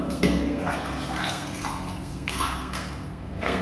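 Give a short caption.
Water splashing and sloshing in a plastic basin as a soapy kitten is dipped and swished through it to rinse off the soap, in several bouts.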